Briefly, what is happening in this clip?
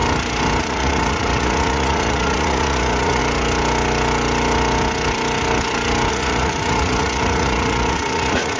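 Small gas engine of a Countyline 25-ton hydraulic log splitter running steadily. Its note dips briefly a few times under hydraulic load as the ram drives rounds through the wedge, with wood cracking apart as it splits.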